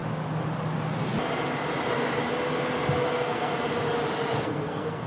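Electric hoist motor running steadily, lifting an axis deer carcass hung by its hind legs. Its tone changes about a second in, and the higher hiss drops away near the end.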